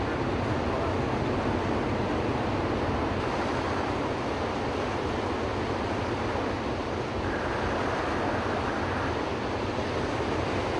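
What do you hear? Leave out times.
Floodwater rushing and churning below Kaw Dam as it pours out through the dam's eight open spillway gates in a high flood release.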